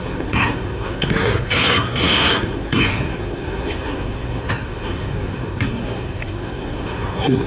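Metal spoon clinking against a glass bowl of bean soup, a handful of sharp single clinks spread apart, with a short run of soft mouth noises of eating hot soup from the spoon between the first clinks.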